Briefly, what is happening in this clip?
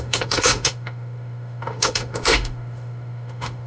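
Irregular small clicks and taps of a thin metal tool prying at a spring and plastic latches on an inkjet printer's carriage rod.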